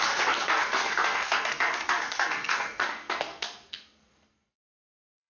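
Small audience applauding, the clapping thinning out and fading away after about four seconds.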